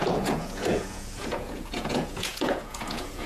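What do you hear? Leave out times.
Hand tool prying and scraping old painted canvas and trim off a wooden canoe hull: irregular clicks, taps and scrapes.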